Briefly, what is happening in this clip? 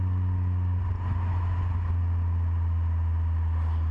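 Opel Calibra Turbo's 2.0-litre turbocharged four-cylinder running through an aftermarket universal silencer while driving.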